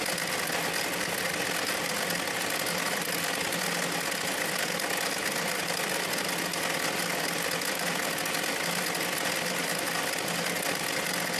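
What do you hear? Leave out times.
Redline Mini multi-needle embroidery machine running steadily, stitching a design into fabric held in its hoop.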